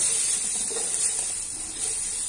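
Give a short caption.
Wooden spatula stirring and scraping grated coconut as it roasts in a black kadhai on a gas stove.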